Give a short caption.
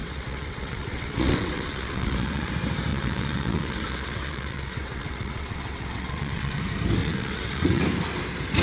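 An engine running steadily at low revs while the Bren gun carrier hull is moved.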